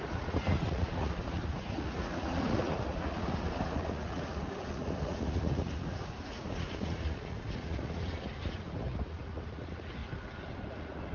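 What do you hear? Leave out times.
Airbus A380's four Rolls-Royce Trent 900 turbofan engines on final approach: a steady jet rumble as the airliner passes low to land.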